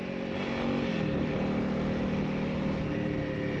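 Honda CRF300L's single-cylinder engine running under way, with wind noise over it. Its note drops a little about a second in, then holds steady.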